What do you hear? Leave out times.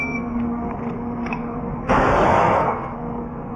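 CZ 75 Shadow pistol fired in strings of rapid shots, with pauses between the strings. The shots are loud enough to overload the microphone.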